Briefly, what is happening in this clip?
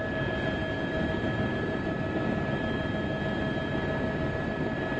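Airbus AS350 A-Star tour helicopter heard from inside the cabin as it comes in to land: a steady turbine whine with several high tones over the dense rotor and engine noise.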